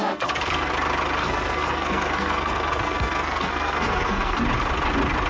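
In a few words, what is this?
tractor engine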